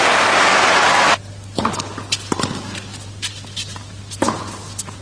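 Crowd applauding and cheering, cut off abruptly about a second in. Then a quiet arena with a tennis ball being bounced on the Rebound Ace hard court, a sharp bounce every half second or so, as the server gets ready to serve.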